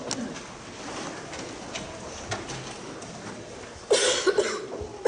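A person coughing, several quick coughs about four seconds in and one more a second later, over faint rustling and small knocks as a congregation sits down in wooden pews.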